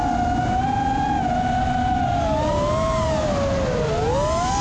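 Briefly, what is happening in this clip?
FPV quadcopter's brushless motors and propellers whining in several close tones.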